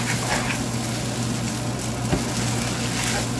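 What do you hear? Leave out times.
Fried rice sizzling in a stainless-steel frying pan while a wooden spoon stirs and folds it, with a few sharp knocks of the spoon against the pan along the way.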